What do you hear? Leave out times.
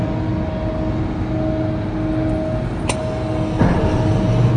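Steady background hum with a faint held tone.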